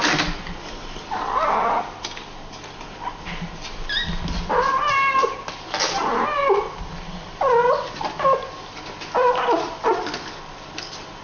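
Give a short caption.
Kittens mewing.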